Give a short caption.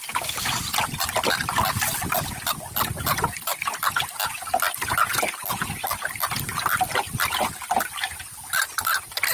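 Irregular knocks, clicks and rustling of fishing line and gear being handled against the boards of a wooden canoe.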